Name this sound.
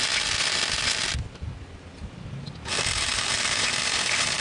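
welder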